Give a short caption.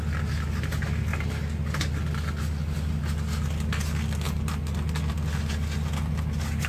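Corrugated cardboard being folded, creased and pushed into place by hand: scattered crinkling and scraping.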